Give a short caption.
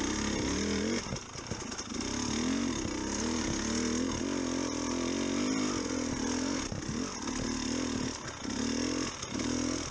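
Dirt bike engine heard from on board, its pitch rising and falling constantly as the throttle is opened and closed over rough trail.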